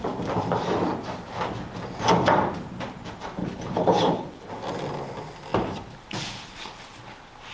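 Sheet-steel edge of a 1971 Camaro's rear body panel being bent by hand with a tool to match the quarter panel's contour: irregular metal scrapes and clicks, with two sharp knocks about five and a half and six and a half seconds in, then quieter.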